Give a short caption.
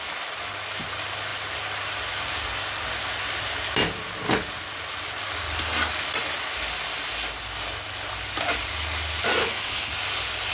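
Garlic spinach steadily sizzling and simmering in a nonstick frying pan as its liquid cooks off, with a few short knocks and clicks of a spoon against the pan.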